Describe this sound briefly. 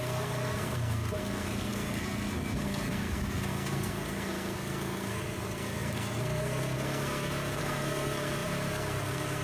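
Off-road buggy engine running as it drives, its pitch shifting up and down in steps.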